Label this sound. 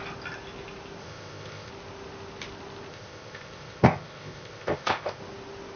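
dripping liquid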